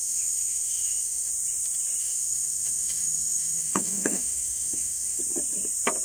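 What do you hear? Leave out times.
Steady high-pitched drone of insects in the trees.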